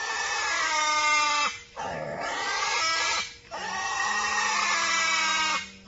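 Piglet squealing in distress while held down for castration: a run of long, high-pitched screams of one to two seconds each, broken by short pauses for breath, with another starting near the end.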